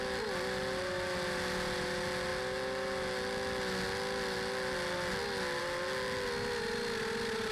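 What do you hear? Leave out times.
FPV drone's electric motors and propellers whining steadily, close up through its onboard camera.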